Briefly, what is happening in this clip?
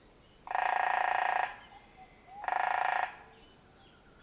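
Smoky-brown Woodpecker making two fast rattling bursts.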